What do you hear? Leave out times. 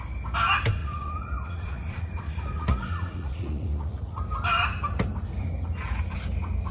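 Chickens clucking and calling in repeated short notes, over a steady high insect drone.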